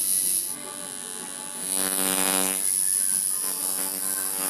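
Electric tattoo machine buzzing steadily as it needles skin. It drops softer about a second in and comes back louder about two seconds in.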